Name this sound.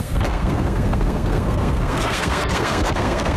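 microphone noise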